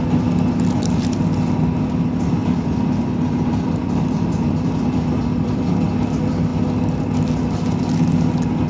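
A steady low mechanical hum, with faint light clicks and crackles about half a second in and again near the end.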